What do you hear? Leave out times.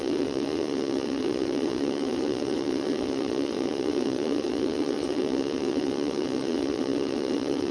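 Electric vacuum cleaner running steadily: an even, unchanging drone with a low hum in it.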